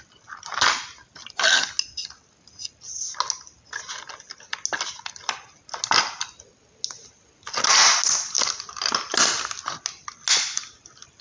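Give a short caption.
Resin scale model of a Honda Civic Type R cracking and crunching under a bare foot on concrete, in irregular sharp snaps and crunches as the body and roof give way.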